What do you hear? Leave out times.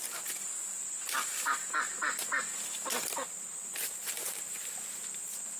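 Irregular sharp knocks and clicks.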